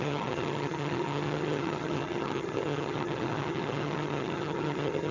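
Sweet potato slices frying in oil in a frying pan, a steady sizzling rush at an even level.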